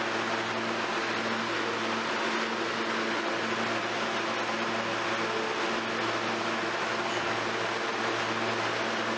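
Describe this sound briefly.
R160 subway train standing at the platform, giving a steady low hum under an even hiss.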